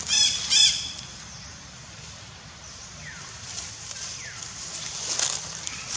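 Two short, shrill animal calls in quick succession about half a second and half a second in. These are followed by fainter, short downward-sliding calls and another sharp call near the end.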